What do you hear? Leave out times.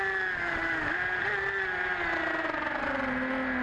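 Racing superbike's engine heard from on board at full race pace.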